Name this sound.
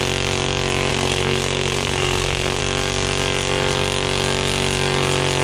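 tractor engine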